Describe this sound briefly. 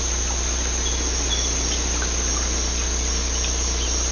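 Steady chorus of insects, crickets trilling high and unbroken, over a low steady rumble, with a few faint chirps here and there.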